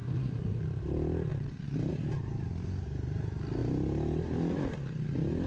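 Dirt bike engine running hard on a trail ride, its revs rising and dropping back again and again as the rider works the throttle.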